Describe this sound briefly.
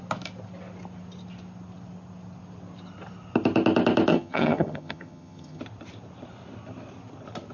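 Workshop woodworking sounds: scattered knocks, thunks and scrapes of tools on wood over a low steady hum.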